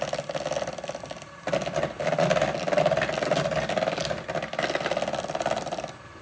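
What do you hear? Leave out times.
Electric hand mixer running with its beaters in muffin batter, cutting out briefly and starting again several times while the flour mixture is gradually added.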